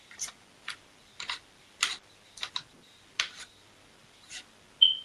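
Light, sharp clicks of small metal parts being handled as a rebuildable dripping atomiser is set up to read its coil resistance, about eight at irregular spacing, then a short high beep about five seconds in.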